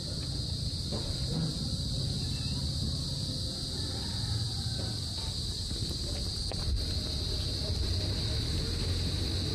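Steady high-pitched insect chorus, with two sharp clicks close together about six and a half seconds in.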